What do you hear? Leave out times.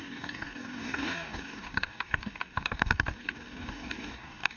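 Off-road vehicle travelling a rough trail.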